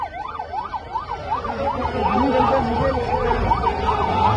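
Emergency vehicle siren in fast yelp mode, its pitch sweeping up and down about two and a half times a second.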